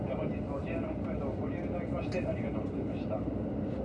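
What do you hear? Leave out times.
Cabin running noise of a JR Hokkaido KiHa 183 series diesel express train in motion: a steady rumble of the engine and wheels on the rails, with a few light clicks.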